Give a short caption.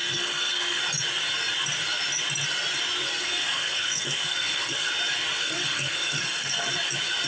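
Electric hand mixer running steadily, its beaters whisking a creamy egg-and-sugar batter in a glass bowl as oil is poured in a little at a time.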